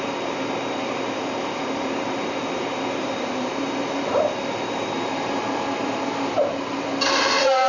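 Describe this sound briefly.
Carbide 3D spindle on a Shapeoko 5 Pro CNC router running with a steady hum.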